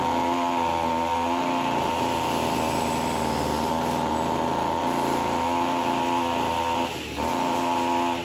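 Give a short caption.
Two-stroke brush cutter engine running at a fairly steady speed, with a few brief dips, on a test run after its stale petrol was replaced with fresh fuel and nothing else adjusted.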